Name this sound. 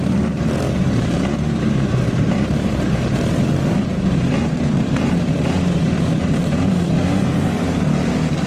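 motorcycle engine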